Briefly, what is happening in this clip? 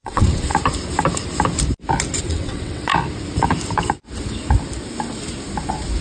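Wooden rolling pin rolling out stiff dough on a wooden rolling board, with irregular light clicks and knocks of wood on wood.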